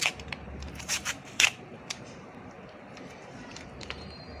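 Raw potato being sliced thin on a plastic hand slicer: about five crisp, quick cutting strokes in the first two seconds, then it goes quiet.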